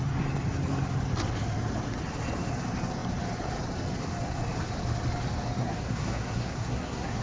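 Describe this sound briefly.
Road traffic.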